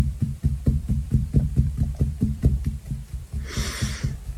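Fingertips tapping rapidly on the collarbone through a knit sweater during EFT tapping: dull, even thumps about six a second, growing fainter toward the end. A short breath out about three and a half seconds in.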